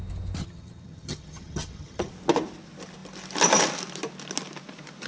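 Scattered light clicks and knocks of someone handling parts at a tractor's three-point hitch, with a brief rustle of clothing close by as they step past near the middle. A low hum cuts off about halfway through.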